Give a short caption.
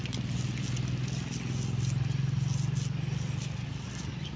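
A steady low hum, with faint crackles of a plastic bag and soft handling sounds as a hand scoops and squeezes crumbly fishing bait dough.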